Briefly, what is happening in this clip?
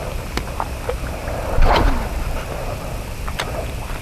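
Handling of a baitcasting rod and reel over a faint background.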